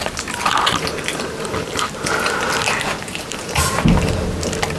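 A raccoon biting and chewing on a cooked chicken leg: irregular wet crunches and clicks of teeth on meat and bone, with a sharp crunch less than a second in.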